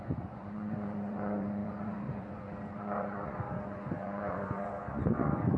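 Small propeller airplane flying over, a steady engine drone. Wind buffets the microphone at the start and again near the end, loudest there.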